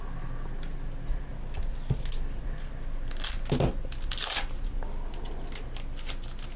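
A foil trading-card pack wrapper being torn open by hand, with two sharp rips about three and a half and four and a half seconds in, surrounded by lighter crinkling and card handling.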